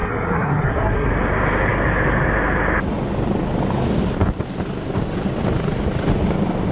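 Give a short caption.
Search-and-rescue helicopter hovering close overhead, its rotor noise blended with downwash wind rushing over the microphone.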